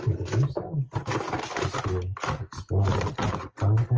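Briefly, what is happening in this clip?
A voice talking indistinctly, over a run of sharp clicks and rustling as a plastic bag and kitchen items are handled on a stone counter.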